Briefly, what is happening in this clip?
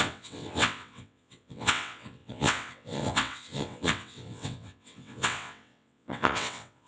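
Kitchen knife chopping on a plastic cutting board.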